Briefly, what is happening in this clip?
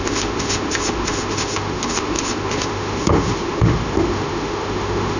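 A deck of tarot cards shuffled by hand: many quick, soft flicks of card against card, with about seven sharper knocks spread through it.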